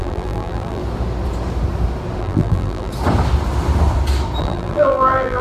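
Inside a BART C1 rapid-transit car: a low rumble as the train runs slowly, a sharp click about two and a half seconds in, then two short hissing bursts. A public-address voice starts near the end.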